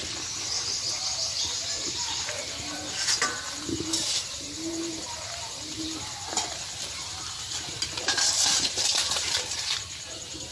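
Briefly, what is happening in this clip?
Nimki frying in hot oil in a metal wok, a faint sizzle, while a slotted metal spoon scrapes and knocks against the wok lifting the fried pieces out.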